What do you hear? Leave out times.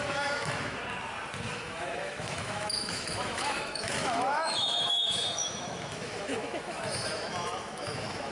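Indoor basketball game: a ball bouncing on a wooden court and players calling out, echoing in a large sports hall.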